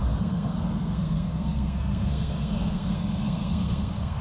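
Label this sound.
jet airliner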